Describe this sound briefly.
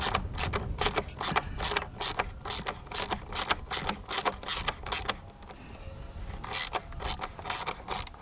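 Hand socket ratchet clicking as a bolt in the engine bay is worked loose.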